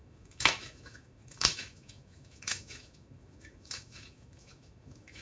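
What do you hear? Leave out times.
Clear slime with star confetti and beads squeezed and pressed in the hands, giving sticky, crackly squishes.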